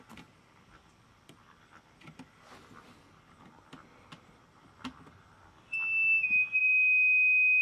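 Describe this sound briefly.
Mini cassette player's loose speaker squealing with a steady high-pitched feedback tone.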